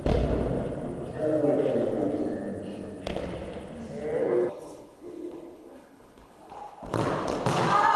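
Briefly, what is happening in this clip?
Football kicked in an echoing sports hall.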